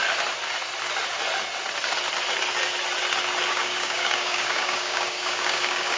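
Air-mix lottery ball machine running: its blower motor hums steadily while the air throws the light numbered balls about inside the clear chambers, and they clatter against the walls. The sound cuts out for a moment near the end.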